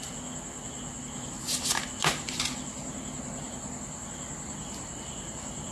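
A flexible plastic ruler being repositioned on paper: a few light scrapes and rustles, then one sharp clack about two seconds in as it is set down. A faint steady high-pitched tone runs underneath.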